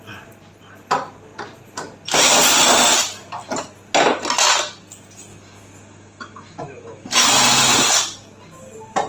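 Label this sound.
electric screwdriver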